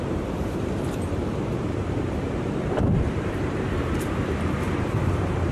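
Steady outdoor background noise, with a few light clinks as fishing gear is handled and a single thump about two and a half seconds in.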